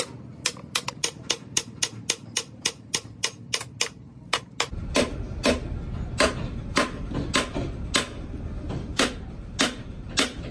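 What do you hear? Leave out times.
Hammer tapping repeatedly on the steel pinion flange of a truck differential during pinion setting.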